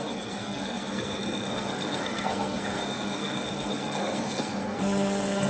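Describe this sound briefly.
Spindle motor of a head-crashed WD Green WD10EACS hard drive spinning up, a steady hum and whine growing slowly louder.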